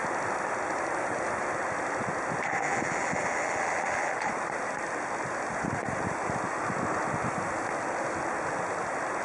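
Steady outdoor background noise with a few light clicks and knocks scattered through it, the sharpest about five and a half seconds in.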